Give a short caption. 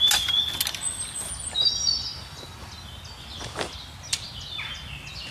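Batoning wood with a bushcraft knife: a wooden baton strikes the knife's spine to drive it into a log, and the wood cracks and splinters.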